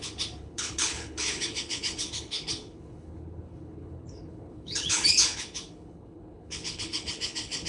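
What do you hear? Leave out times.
Caged pentet (long-tailed shrike) singing.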